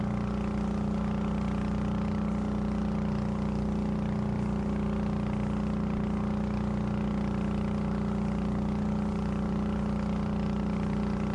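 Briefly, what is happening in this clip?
Motorboat engine running steadily aboard a moving boat: a loud, even drone that holds the same pitch throughout.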